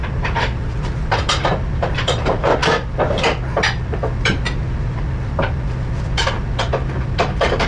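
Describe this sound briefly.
Metal clanks and knocks as the steel support legs under a Wood-Mizer LT35 portable sawmill's carriage are worked up by hand.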